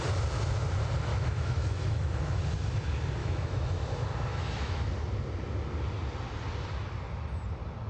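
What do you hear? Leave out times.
Boeing 757-200 airliner on its take-off roll, its twin jet engines at take-off thrust.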